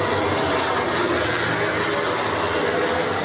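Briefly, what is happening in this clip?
A pack of MotoGP racing motorcycles passing through a corner, their four-cylinder engines running at high revs and blending into one loud, steady sound.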